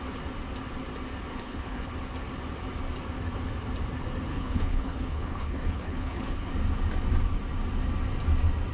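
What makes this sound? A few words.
turn signal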